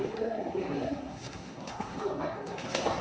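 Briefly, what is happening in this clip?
Indistinct voices of people talking nearby in a reverberant stone room, with a few light taps that may be footsteps on the floor.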